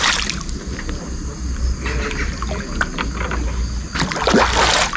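Two short splashes of water, one at the very start and one about four seconds in, each lasting under a second.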